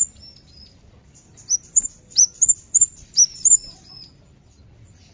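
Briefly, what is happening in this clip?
Caged kemade (cigen) bird singing in short runs of sharp, high-pitched chirps that slur downward, five to eight to a run.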